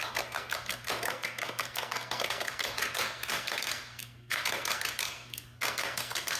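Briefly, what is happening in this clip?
A circle of children's hands rapidly slapping a wooden floor in a drumroll that gets faster and denser.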